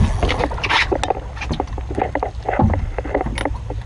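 Small boat sitting on calm water: irregular light clicks and knocks against the hull, two low thumps, and a steady low wind rumble on the microphone.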